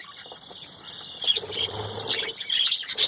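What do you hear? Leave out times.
A flock of budgerigars chattering nonstop: a dense, busy mix of high chirps and warbles from many birds at once.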